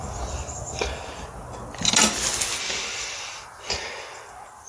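One sharp clack about two seconds in, trailing into a second of scraping, then a softer knock near four seconds: hand work on the front of a small snowmobile, parts being handled and set against it.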